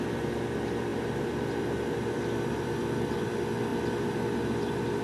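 A 1977 Lennox AC condenser unit running steadily: a constant mechanical hum with several fixed tones. The original compressor is running on its own without a hard-start kit, now that the stuck contactor has been replaced.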